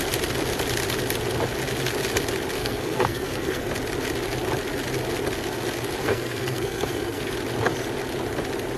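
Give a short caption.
Car interior noise while driving on wet roads: steady engine hum and tyre hiss with scattered light taps.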